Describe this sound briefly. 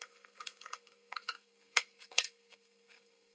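Hands working at a leather strap on a cutting mat: scattered sharp clicks and taps of things being picked up and set down, with scratchy handling.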